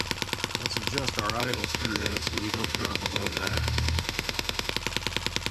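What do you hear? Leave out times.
A cordless drill driver spins over a brass M17B single-cylinder model engine fitted with an oversized Traxxas nitro carburetor. The engine catches and runs on its own with a rapid, even string of firing beats. It is running a little rough, and needs its low-speed mixture tuned to smooth it out.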